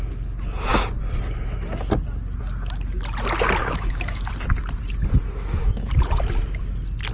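Kayak paddle strokes: the blade swishing through the water in swells a couple of seconds apart, with a few light knocks, over a steady low rumble.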